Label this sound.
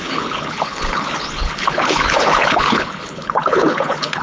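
water splashing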